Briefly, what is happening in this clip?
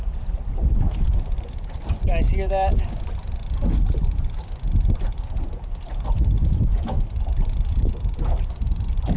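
Wind buffeting the microphone in irregular gusts, with water slapping against the hull of an anchored boat.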